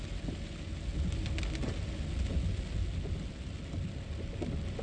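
Inside a moving car in heavy rain: a steady low rumble of tyres and engine on the wet road, with rain hitting the car and the windshield wiper sweeping across the glass.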